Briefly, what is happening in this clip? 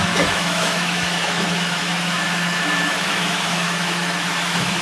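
Robot vacuum cleaner running with a steady hum and a low whine.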